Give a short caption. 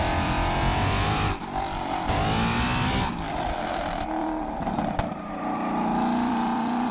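A Ford Mustang's engine revving up and down again and again through an autocross course, with wind gusting on the microphone mounted on the outside of the car.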